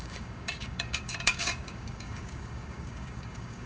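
Small steel mounting bolts clinking against each other and against a steel linear guide rail as they are set into its holes by hand and finger-tightened. A few light metallic clicks come right at the start, then a quick cluster of them between about a half and one and a half seconds in, over a low steady hum.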